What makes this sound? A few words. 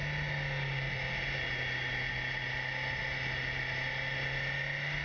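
motorcycle engine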